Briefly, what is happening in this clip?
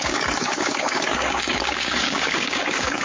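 A thin stream of water falling and splashing steadily into a shallow pool, a continuous loud rushing splash.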